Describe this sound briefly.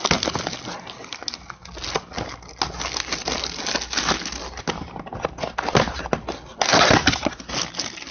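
A cardboard trading-card blaster box being torn open and its foil card packs crinkling and rustling as they are pulled out and stacked, with a few sharper tearing strokes.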